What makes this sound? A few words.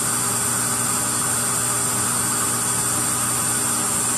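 milling machine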